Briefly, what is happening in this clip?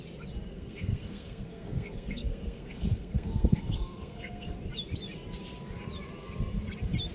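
A group of young chicks peeping in many short, high, overlapping calls, with low rumbling and thumps underneath.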